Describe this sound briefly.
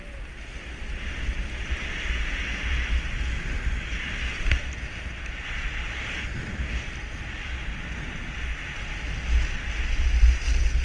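Skis sliding and scraping over groomed snow in a steady hiss that swells and fades with each turn, with wind rumbling on a GoPro action camera's microphone.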